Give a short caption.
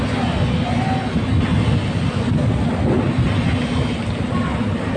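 Steady low machine-like rumble with a few scattered knocks and scrapes from knives and hands working a large bluefin tuna on a wet concrete floor.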